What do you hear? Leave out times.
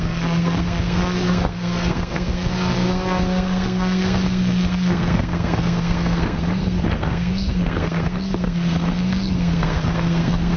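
Hexacopter's six electric motors and propellers buzzing in a steady hum, its pitch wavering now and then as the throttle is corrected, with wind noise on the microphone.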